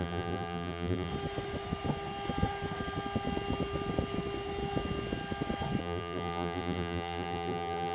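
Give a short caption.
CNC spindle motor running at a constant pitch while its engraving bit mills isolation traces into a copper-clad circuit board, with a continuous rough, crackly scratching from the bit cutting the copper and fibreglass.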